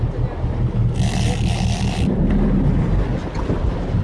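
Sportfishing boat's engine running steadily with wind and water rushing past. About a second in, a high hiss starts and stops abruptly after about a second.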